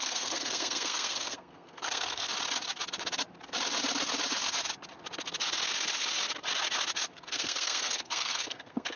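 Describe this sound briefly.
Hand sanding of a fiberglassed plywood boat floor with sandpaper and a sanding block.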